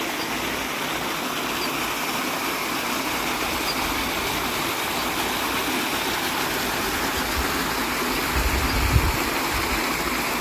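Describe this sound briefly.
Steady rush of running water from a small waterfall pouring into a rock pool.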